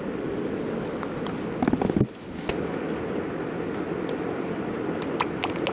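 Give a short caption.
Motor oil pouring steadily from a plastic jug through a plastic funnel into an engine's oil filler.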